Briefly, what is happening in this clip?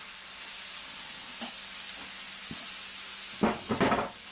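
Chicken and spices frying gently in ghee and oil in an aluminium pan on low heat, a steady soft sizzle. It opens with a quick run of about a dozen taps of a utensil against the pan.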